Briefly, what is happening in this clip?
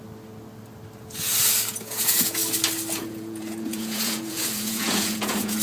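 Stiff push broom bristles scraping and sweeping over paving slabs in irregular bursts.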